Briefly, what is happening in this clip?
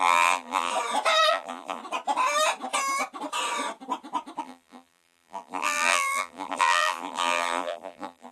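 Chickens clucking and squawking in rapid, nearly continuous calls.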